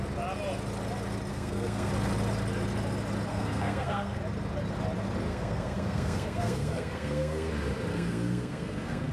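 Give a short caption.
Ferrari V8 sports car engines running at low speed as the cars roll past one after another.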